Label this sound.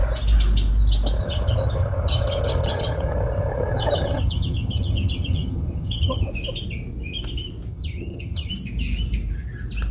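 bird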